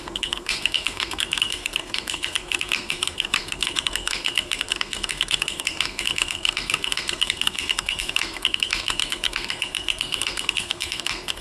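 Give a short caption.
Continuous fast typing on a Geonworks Frog mechanical keyboard with Cherry MX Black Clear Top (New Nixie) linear switches in an aluminium plate, with no foam or dampening.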